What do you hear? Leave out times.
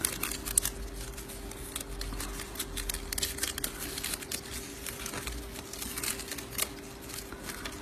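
Fringed cardstock strip rustling and crinkling as it is rolled up tightly by hand, with many small irregular clicks and rustles. A faint steady hum runs underneath.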